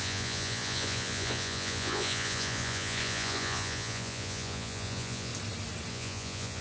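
Shrimp paste (alamang bagoong) and pork sizzling steadily as they fry in a nonstick pan, with light scraping as a plastic spatula stirs them.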